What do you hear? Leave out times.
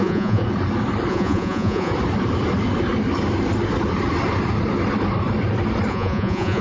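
Seoul Subway Line 5 electric train with an IGBT VVVF drive, heard from inside the car running steadily on the rails with a low rumble and hum.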